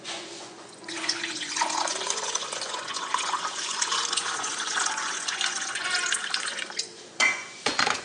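Hot coffee poured from a glass carafe into a ceramic mug, a steady splashing stream whose pitch climbs as the mug fills. Near the end comes a quick run of knocks as the carafe is set back onto the coffee maker.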